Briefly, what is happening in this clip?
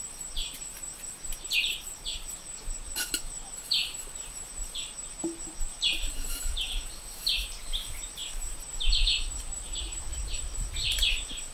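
Small birds chirping in short repeated calls over a steady high insect whine.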